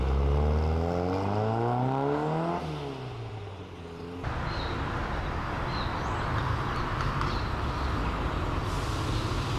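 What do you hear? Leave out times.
Car engines accelerating along a street.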